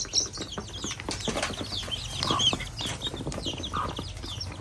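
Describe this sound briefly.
A mixed flock of chickens and ducklings feeding together: hens clucking and chicks and ducklings peeping constantly, with many quick pecking taps.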